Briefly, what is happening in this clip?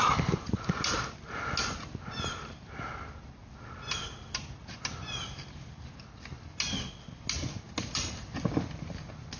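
Hand-operated winch (come-along) being cranked.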